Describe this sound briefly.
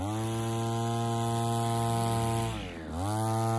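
Petrol brush cutter with a trimmer head cutting grass.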